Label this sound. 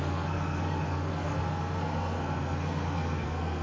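tractor engine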